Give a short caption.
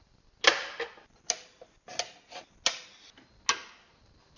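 Sharp metal clicks and clinks from a screwdriver working the rusty screws out of the painted sheet-metal housing of 1930s Kitway kitchen scales. They come as scattered single clicks in short clusters, about a dozen and a half in all.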